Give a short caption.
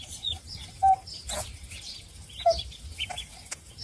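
A brood of ducklings peeping as they forage: many short, high cheeps scattered throughout.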